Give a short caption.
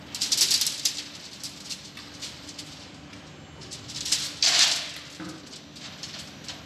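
Steady machinery hum in an industrial shop.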